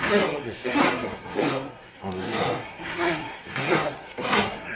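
Steady rhythmic scraping, a stroke about every two-thirds of a second, like a rasp or saw working back and forth.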